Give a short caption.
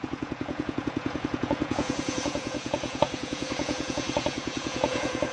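Engine-driven circular saw bench running steadily while waru wood is ripped into battens.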